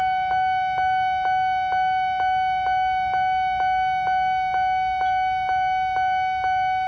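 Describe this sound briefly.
Railway level-crossing warning alarm sounding while the crossing is active.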